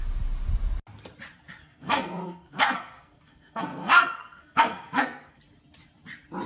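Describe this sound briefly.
A dog barking several times, singly and in quick pairs.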